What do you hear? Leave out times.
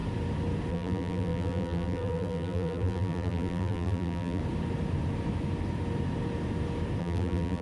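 Cabin noise inside an Airbus A320 on approach: the steady rumble of its IAE V2500 turbofan engines and rushing airflow.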